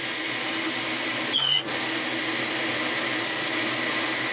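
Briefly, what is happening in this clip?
Drill press running with a large Forstner bit boring a round hole into a wooden blank.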